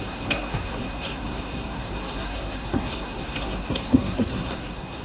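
Purple silicone spatula stirring a chopped chicken and vegetable salad with mayonnaise dressing in a ceramic bowl: faint soft wet stirring with scattered light clicks against the bowl, one sharp click about half a second in and a few more between two and a half and four and a half seconds in.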